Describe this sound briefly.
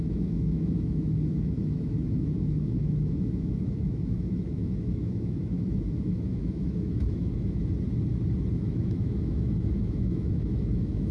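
Cabin noise inside a Boeing 737-500 on approach: the steady low roar of its CFM56-3 turbofan engines and the airflow over the fuselage.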